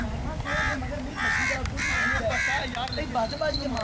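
Bird calls: a run of harsh, repeated calls about every half second, with a few sharp clicks near the end.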